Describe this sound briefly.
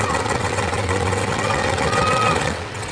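A mud bog truck's engine idling steadily, a low even rumble, with faint voices in the background.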